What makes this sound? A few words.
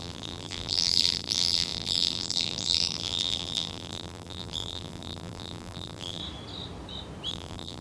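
birds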